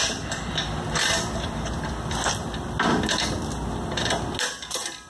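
A handful of sharp metallic clanks and knocks from the sulky hitch and mower frame being handled, spaced a second or more apart over a steady background hiss. The sound drops away briefly near the end.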